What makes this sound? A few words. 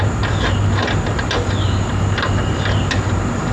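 nut and bolt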